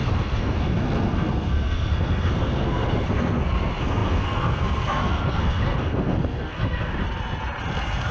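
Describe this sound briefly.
Heavy wind buffeting on the microphone of a moving electric dirt bike, a low, unsteady rumble that continues throughout. Faint voice-like sounds run underneath.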